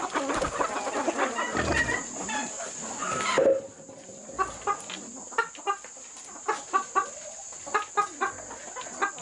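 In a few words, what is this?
chicken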